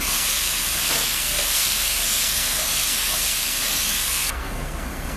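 Spray-bottle mister releasing a continuous fine mist: a steady hiss lasting about four seconds that starts and cuts off abruptly.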